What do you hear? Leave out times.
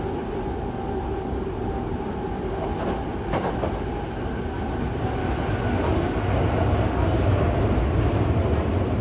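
Yokohama Municipal Subway 3000A-series train with a Mitsubishi GTO-VVVF inverter running through a tunnel, heard from inside the car.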